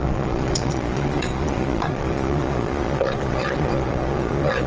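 A spoon stirring thick chana batter in a bowl as Eno fruit salt is mixed in, with wet squelching and several sharp clicks of the spoon against the bowl, over a steady low background hum.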